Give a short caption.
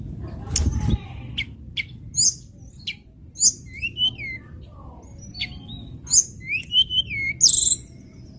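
Caged blue flycatcher (tledekan, a Cyornis flycatcher) singing: phrases of high, quick whistled notes and rapid fluttering trills, repeated again and again with short pauses between them.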